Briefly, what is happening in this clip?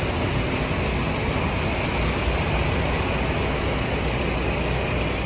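City street traffic: cars, vans and trucks rumbling past a signalled intersection.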